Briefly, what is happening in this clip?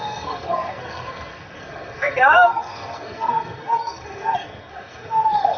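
Basketballs bouncing on a hardwood gym floor during play, with people's voices calling out across a large multi-court gym.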